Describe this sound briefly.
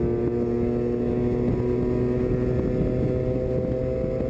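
Mazda RX-7 FC race car's 13B rotary engine, heard from inside the cabin, running hard under power with its pitch climbing slowly through each gear.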